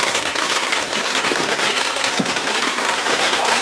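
Fireworks going off at close range: a dense, continuous rapid crackling. A voice cries out briefly near the end.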